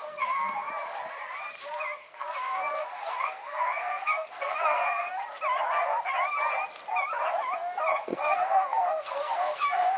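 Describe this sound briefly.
A pack of rabbit hounds baying on a running rabbit, many voices overlapping continuously.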